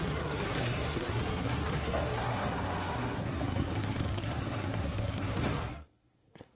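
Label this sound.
vehicle engine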